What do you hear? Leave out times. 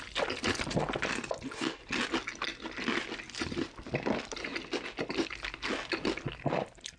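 Close-miked eating sounds of two people biting and chewing Korean fried chicken (sauced yangnyeom and seasoned Bburinkle chicken) dipped in sauce.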